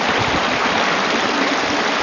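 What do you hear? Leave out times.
Shalmala river water flowing steadily, an even rushing hiss.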